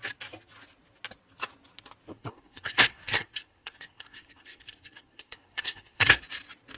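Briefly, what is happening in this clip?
Irregular clicks and taps of metal on metal as a soldering iron and a solder-coated bangle are handled and knocked against a metal tray, a few of them sharp and loud.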